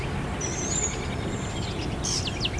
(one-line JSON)
{"title": "Riverside Fitness Park, Bluffton, IN, USA - Early morning birdsong, Riverside Fitness Park, Bluffton, IN", "date": "2019-04-13 07:45:00", "description": "Early morning birdsong, Riverside Fitness Park, Bluffton, IN", "latitude": "40.74", "longitude": "-85.17", "altitude": "247", "timezone": "America/Indiana/Indianapolis"}